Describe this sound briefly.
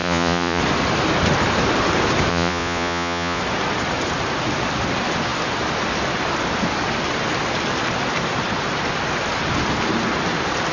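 Heavy rain falling steadily, a dense hiss with scattered individual drops ticking.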